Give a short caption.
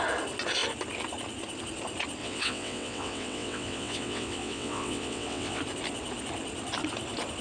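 Close-up eating sounds of a man eating grilled fish with his hands.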